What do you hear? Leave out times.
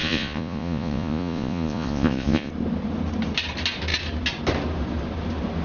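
Kitchen work at a large stainless-steel stockpot of pork-bone broth: metal clinks and scrapes of a mesh strainer against the pot and liquid sloshing and pouring.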